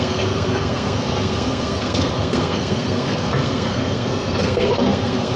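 Steady rumbling kitchen noise, with a few light clinks and knocks of kitchenware being handled at the counter, the loudest about four and a half seconds in.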